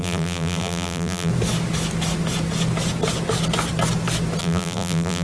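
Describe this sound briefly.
Flat watercolor brush stroking and dabbing on wet watercolor paper.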